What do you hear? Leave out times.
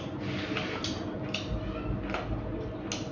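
Chicken bones being chewed and crunched with the mouth open.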